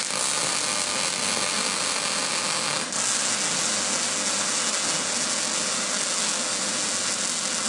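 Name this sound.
welder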